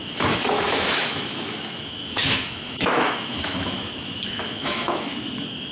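Hardened Sculptamold being pried and broken by hand off pink foam insulation board: scratchy scraping about half a second in, then two sharp cracks a little past two and two and a half seconds in, and a few small clicks. Laid over wet primer, it is bonded so firmly that it breaks rather than peels off.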